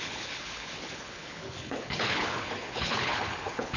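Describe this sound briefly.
Fireworks going off.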